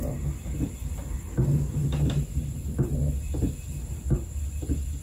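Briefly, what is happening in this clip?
Wooden spinning wheel being treadled for plying.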